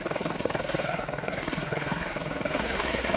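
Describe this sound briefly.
Eurocopter EC120B Colibri helicopter lifting off into a hover, with the steady high whine of its Turbomeca Arrius 2F turboshaft over the beat of the main rotor and the fenestron tail rotor.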